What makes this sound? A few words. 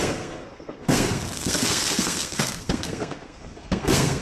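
fireworks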